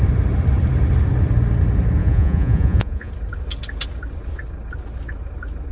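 Car interior road and engine rumble while driving. About halfway through it cuts to a quieter, steady engine hum with an even, light ticking about three times a second.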